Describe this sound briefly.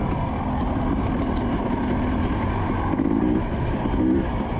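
Husqvarna TE300i two-stroke dirt bike engine running under load on a trail.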